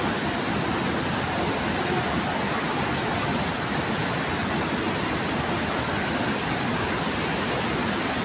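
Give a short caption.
Steady rushing outdoor noise, even and unbroken, with no distinct knocks or voices standing out.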